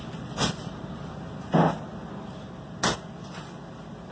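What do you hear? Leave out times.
A knife cutting through a plastic toilet-bowl block holder.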